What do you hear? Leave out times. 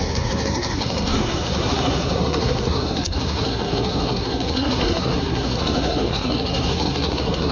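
A steady motor-like drone runs throughout, with a few sharp clicks and knocks from handling a baitcasting fishing reel.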